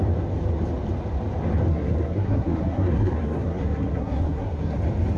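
EP2D electric multiple unit under way, heard from inside the carriage: a steady low rumble of wheels and running gear on the rails.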